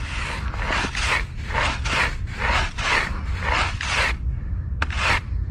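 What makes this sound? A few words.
footsteps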